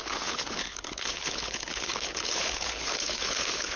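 Paper seed packets and brown paper bags rustling and crinkling continuously as hands rummage through a cloth bag, a dense stream of small crackles.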